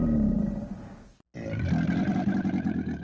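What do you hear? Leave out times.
Crocodile growling.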